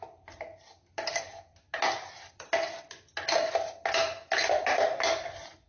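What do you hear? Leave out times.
Metal spoon knocking and scraping against a stainless-steel mixer jar as thick jackfruit puree is scraped out into a glass bowl.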